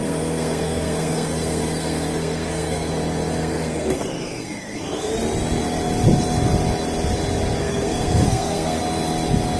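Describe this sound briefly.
Sun Joe electric pressure washer running.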